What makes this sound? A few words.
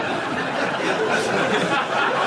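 audience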